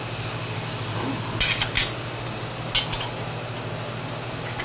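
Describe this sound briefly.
Steel hold-down clamps, a wrench and milled steel plates clinking and clanking against a milling machine's cast-iron table as the clamps are loosened and the parts lifted off.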